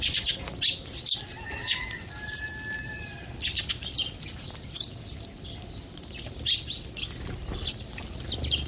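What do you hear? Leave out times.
A large flock of Eurasian tree sparrows chirping constantly in short, sharp, overlapping calls, with wings fluttering now and then as birds hop and fly in while feeding on the ground.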